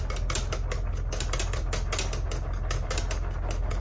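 Wire whisk beating thin crêpe batter in a glass bowl: steady rhythmic clicking of the wires against the glass, about four strokes a second.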